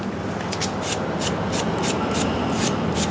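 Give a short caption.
Grime being scrubbed off the aluminium crankcase of a 1958 Harley-Davidson Sportster engine with a small hand tool.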